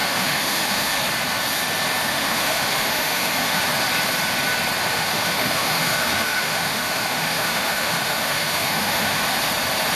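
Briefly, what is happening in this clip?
Eurocopter EC135 helicopter running on the ground, its twin turbines and main rotor turning at a steady speed: a steady high whine over an even rushing noise, with no change in pitch or loudness.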